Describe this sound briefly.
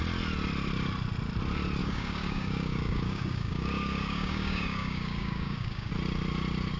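Motorcycle engine running and revving up and down several times, with thin, wavering high squeaks over it.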